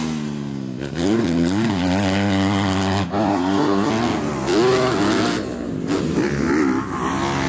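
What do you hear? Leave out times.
Yamaha YZ250F four-stroke motocross bike engine.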